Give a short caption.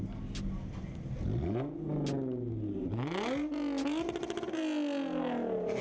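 A car engine revving hard again and again.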